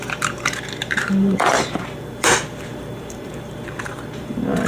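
Eggs tapped against a plastic container to crack the shells: two sharp knocks a little under a second apart, with small clicks of shell being pulled apart.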